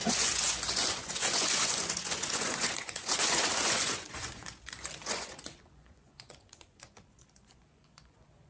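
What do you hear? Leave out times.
Tissue paper crinkling and rustling as it is unfolded from around a pair of shoes in a shoebox.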